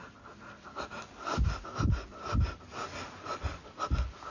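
A person breathing heavily close to the microphone: several short, low, muffled puffs.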